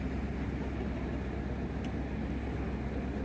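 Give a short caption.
Steady low rumble of a river tour boat's engine running under way.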